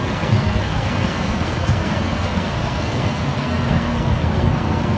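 Range Rover SUV engine idling: a steady low rumble.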